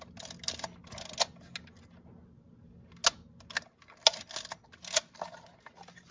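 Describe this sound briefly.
Handling noise from a Yashica Electro 35 GS rangefinder camera as it is turned over in the hands and its back door is opened: scattered sharp clicks and knocks from the metal body, with soft rustling in between.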